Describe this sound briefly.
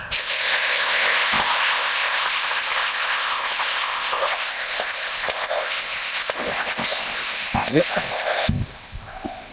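Food frying in hot oil in a cooking pot.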